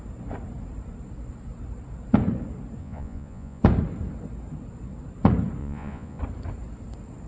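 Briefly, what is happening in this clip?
Aerial firework shells exploding.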